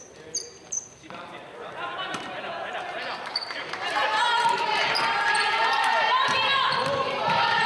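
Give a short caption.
A basketball bouncing on a gym's hardwood floor during play.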